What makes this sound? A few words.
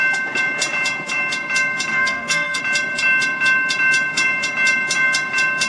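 crossing bell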